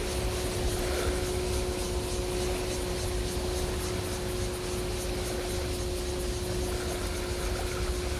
Tamsui River, Wugu Dist., New Taipei City - Tide
Tide, Cicada sounds
Zoom H4n+ Rode NT4
New Taipei City, Taiwan, 6 July 2012, ~18:00